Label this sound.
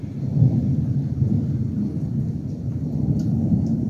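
thunder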